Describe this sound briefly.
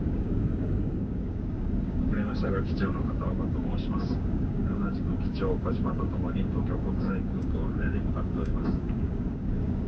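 Steady low rumble of a Boeing 787-8 airliner's cabin in flight, its engine and airflow noise heard from inside the cabin.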